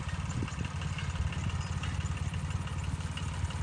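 Small farm tractor's single-cylinder diesel engine running with a fast, steady chugging beat as it hauls a trailer loaded with rice sacks through a muddy field, with a faint regular ticking over the chug.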